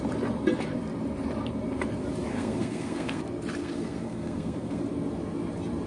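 A large pot of curry being cooked and stirred: a steady low rumble with liquid sloshing and a few light clinks.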